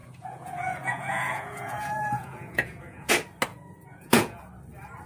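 A rooster crowing for about two seconds, then five sharp knocks, three of them loud, as a bolo knife strikes a husked mature coconut to crack its shell open.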